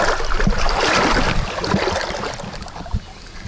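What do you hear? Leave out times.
Water of a shallow trout stream running and splashing, louder in stretches, with a few sharp knocks.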